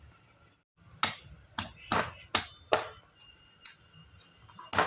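Hard plastic of a baby walker's toy tray being tapped and knocked by a baby's hand, a run of about eight sharp, irregular taps starting about a second in.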